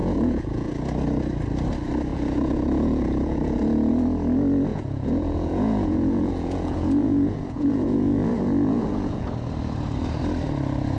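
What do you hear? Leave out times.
Enduro dirt bike engine revving up and down with the throttle as it is ridden hard. Short knocks and rattles from the bike come through now and then.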